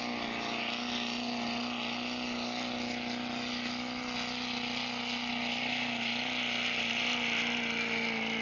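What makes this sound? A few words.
diesel engine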